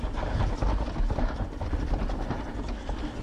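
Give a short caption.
YT Decoy electric mountain bike riding down a dirt trail: a constant loud rumble of tyres on the ground, with rapid rattling and clattering from the bike over bumps.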